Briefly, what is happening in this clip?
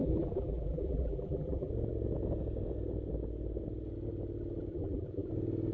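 Honda NC700's 670 cc parallel-twin engine running at low, fairly steady revs, its pitch rising and falling a little, as the motorcycle rides slowly over a rough dirt track. The bike rattles over the bumps.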